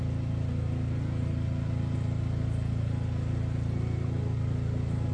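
Motorboat engine running steadily at cruising speed, a constant low hum.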